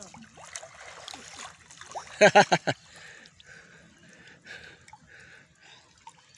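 Muddy pond water sloshing and trickling around a man wading chest-deep as he hauls in a cast net. About two and a half seconds in comes a short, loud burst of a voice in several quick pulses.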